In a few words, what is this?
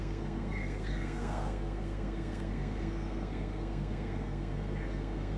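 machine hum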